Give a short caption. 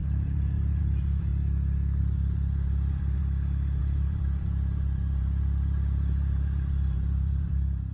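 Supercharged four-cylinder engine of an R53 Mini Cooper S idling steadily, with a low, even hum.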